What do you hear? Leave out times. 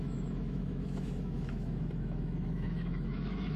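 Car engine running loudly at fairly steady revs, heard from inside the cabin.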